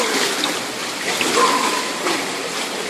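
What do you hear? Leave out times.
Swimming-pool water sloshing and washing into the overflow gutter at the pool edge as a steady wash.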